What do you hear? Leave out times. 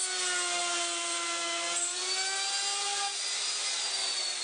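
Handheld electric router running at full speed as it cuts a groove across maple plywood.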